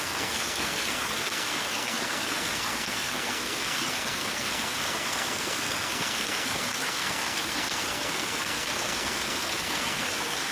Der Brunnen aufgenommen weiter weg.
Salzburg, Austria, 17 April 2007, ~23:00